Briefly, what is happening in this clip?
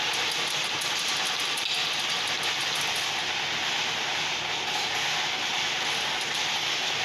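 Chain-link fence weaving machine running continuously, twisting PVC-coated wire into mesh spirals: a steady, even mechanical hiss without pauses.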